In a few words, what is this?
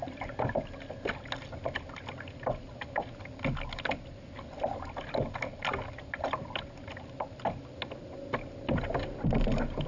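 kayak hull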